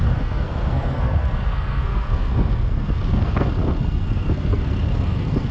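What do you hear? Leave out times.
Motorbike riding along a road: wind rumble on the microphone over the bike's engine running steadily.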